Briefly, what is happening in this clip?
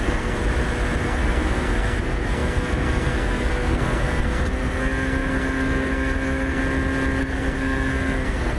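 Electric motor and propeller of a TBS Caipirinha flying wing whining steadily in flight over a constant wind rush, heard from the onboard camera.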